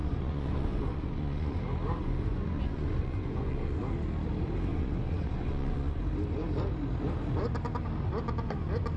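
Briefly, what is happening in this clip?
Sport motorcycle engine running at low revs while the bike rolls slowly.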